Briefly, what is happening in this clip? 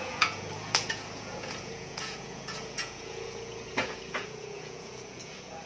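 Scattered clinks and knocks of dishes and metal utensils.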